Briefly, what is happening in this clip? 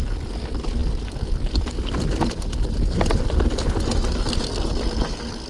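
Mountain bike rattling down a rocky trail: tyres on loose stones and the frame and chain clattering, with many sharp knocks, over a constant low rumble of wind and vibration on the action camera's microphone.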